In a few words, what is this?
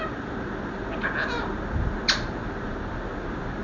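parakeet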